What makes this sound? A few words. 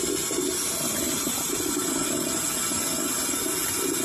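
water tap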